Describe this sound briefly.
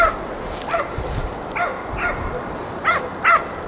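Hunting dog barking repeatedly on a hare hunt.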